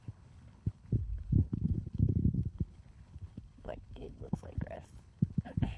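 Low muffled knocks and rumbles of a handheld phone being moved and brushed close to the ground, with faint murmured speech in the second half.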